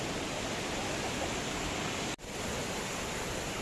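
Small waves washing onto a sandy shore, a steady rushing hiss that cuts out for an instant about two and a half seconds in.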